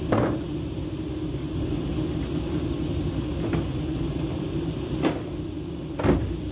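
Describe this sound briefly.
Scattered sharp metal knocks and taps from work on CVT transmission parts.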